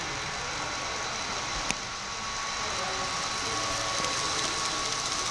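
N scale model train running past on its layout, a steady whir of the small locomotive and its wheels on the track over the general noise of the hall. It gets a little louder in the second half, with one sharp click about one and a half seconds in.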